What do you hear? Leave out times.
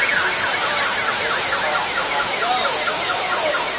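Several car alarms going off at once.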